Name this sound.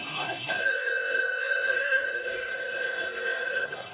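vehicle horn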